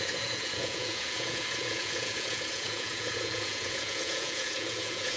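Faberlic Home immersion blender running steadily with its whisk attachment, beating raw eggs in a plastic beaker. The motor stops near the end.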